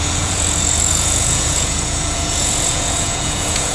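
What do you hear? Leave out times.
Steady low rumble of heavy construction machinery working across the site, heard from a distance.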